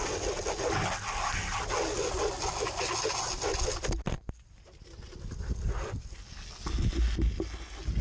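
Garden hose spray nozzle spraying water at close range, the water drumming on the handlebar-mounted camera and the pit bike, cut off suddenly with a click about four seconds in. A few dull knocks follow near the end as the bike and camera are handled.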